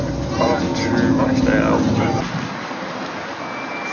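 Low rumble of a moving train carriage with voices over it, which stops abruptly about two and a half seconds in, leaving a quieter, even background of street noise.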